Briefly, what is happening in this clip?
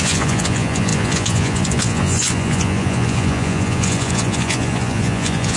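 Small Maggi tastemaker sachet being crinkled and torn open by hand.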